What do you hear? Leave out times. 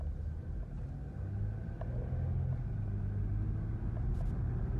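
Toyota Sienna minivan heard from inside the cabin while accelerating: engine hum with tyre and road noise, growing steadily louder as it gathers speed.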